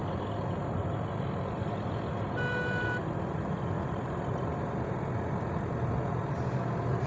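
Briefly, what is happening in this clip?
Steady in-cabin road and engine noise of a Toyota Corolla GLi cruising fast on a highway, at about 160 km/h, growing slightly louder.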